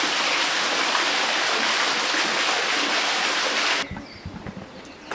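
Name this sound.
water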